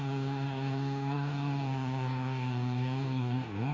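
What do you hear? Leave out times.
Long-bar chainsaw cutting into the base of a large old-growth fir, its engine held at high revs under load.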